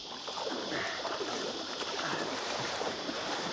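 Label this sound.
water splashing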